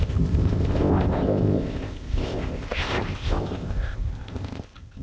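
Wind rushing over an action camera's microphone and skis scraping over snow on a fast run, ending in a fall into the snow. The noise is loud until about four and a half seconds in, then drops away.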